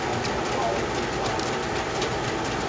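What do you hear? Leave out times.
Hand-operated bat rolling machine turning a DeMarini Voodoo One BBCOR bat between its rollers: a steady rolling noise with a dense patter of light ticks and a faint steady hum.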